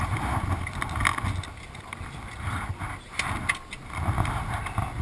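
Car cabin noise on the move: a steady low road rumble with scattered light clicks and rattles.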